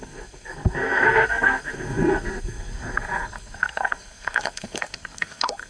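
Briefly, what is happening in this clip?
Handling and water noise from a camera being put into a river: a knock.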